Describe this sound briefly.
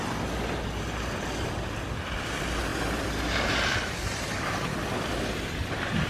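Wind buffeting the microphone while riding a moving chairlift.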